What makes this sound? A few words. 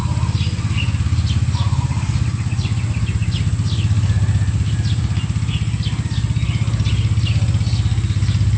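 engine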